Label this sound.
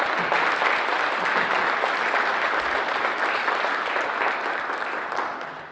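applause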